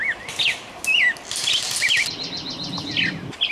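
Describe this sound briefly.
Airsoft electric replica rifles firing repeated short bursts of rapid clicking shots. Small birds chirp over them throughout.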